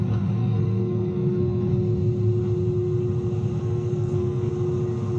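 Chairlift drive running at a steady speed: a constant electric motor whine over a low mechanical rumble.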